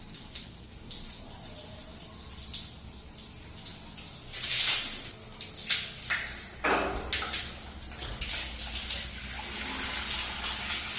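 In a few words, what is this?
water tap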